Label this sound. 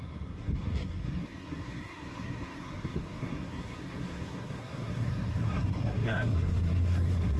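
SUV engine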